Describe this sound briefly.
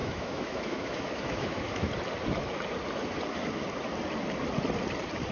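Steady rush of river water flowing, with a few brief low bumps.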